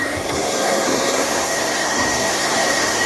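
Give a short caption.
Handheld hot-air plastic welder's blower running steadily, a hiss of hot air with a faint motor whine, as it heat-welds a TPO flashing strip seam. The hiss rises and eases a little several times.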